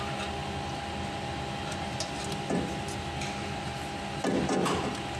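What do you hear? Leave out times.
Sharp plastic clicks and knocks from a replacement ink squeeze pump and the printer's tubing and cables being handled.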